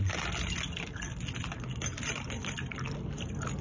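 Metal keychain with dangling charms jangling and clinking as it is handled, in scattered light clicks.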